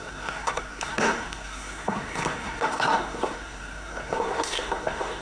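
Chocolate shell of a Kinder Surprise egg cracking and snapping as small hands pull it apart to free the plastic toy capsule inside: a few separate sharp cracks among faint handling clicks.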